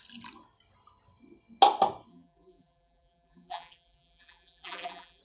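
Stainless steel ladle clinking and scraping against a metal kadhai while stirring thin, watery curry, with the liquid sloshing. A few short knocks, the loudest about one and a half seconds in.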